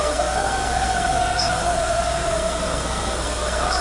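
A sustained high tone with a fainter overtone above it, holding mostly steady but sliding slightly: it dips and rises in pitch near the start and steps up again near the end.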